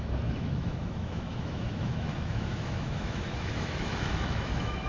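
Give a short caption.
Steady low rumble of passing vehicle traffic.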